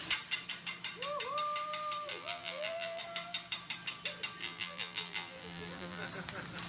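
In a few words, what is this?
spatula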